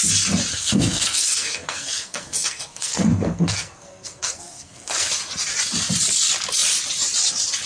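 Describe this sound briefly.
A stick-and-string cat lure scraping and swishing over a bare concrete floor while two kittens scrabble and pounce on it. It comes in irregular bursts of scratchy noise with short pauses, with a few soft thumps mixed in.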